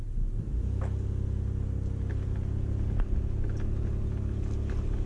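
Third-generation Toyota 4Runner's engine pulling steadily under light load, heard from inside the cab as the truck drives up a dirt road. The engine note firms up about a second in, with a few light clicks and rattles over it.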